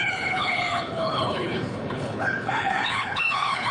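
Several roosters crowing, their long drawn-out calls overlapping one another, with other chickens calling around them.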